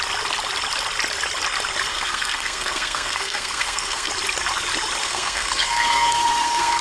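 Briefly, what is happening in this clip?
Water pouring steadily from a bamboo spout onto wet stones and splashing into a small pool, a continuous stream with no break.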